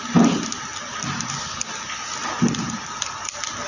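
Firewood burning in a wood-fired clay stove, crackling with many small sharp pops. Two brief low muffled sounds come about half a second and two and a half seconds in.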